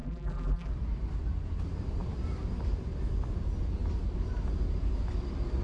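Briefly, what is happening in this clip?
Steady low rumble of a car ferry's engines heard on board.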